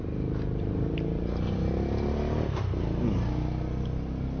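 A small motorbike engine running steadily at low revs, its pitch wavering slightly; it cuts in abruptly at the start.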